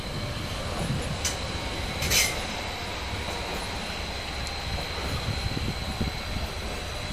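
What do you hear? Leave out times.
Electric multiple-unit passenger trains running slowly through a railway station, wheels and rails rumbling.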